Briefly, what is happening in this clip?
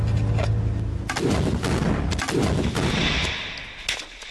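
Combat sound.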